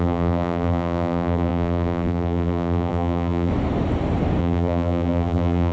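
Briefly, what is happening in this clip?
Steady low drone of a shrimp cutter's diesel engine under way, with an even hiss above it.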